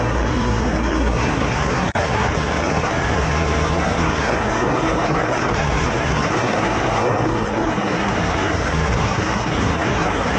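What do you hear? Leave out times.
A Half-VW two-cylinder opposed aircraft engine and its propeller running steadily in flight, heard close up together with a rush of air.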